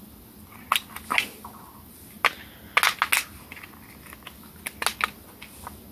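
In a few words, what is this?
remote control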